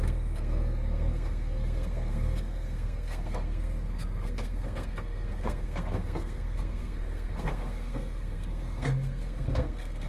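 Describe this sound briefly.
JCB backhoe loader's diesel engine running steadily under load as the backhoe digs a trench, with a handful of sharp knocks and clanks from the digging arm and bucket.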